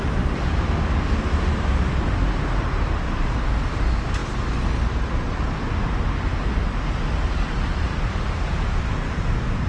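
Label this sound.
traffic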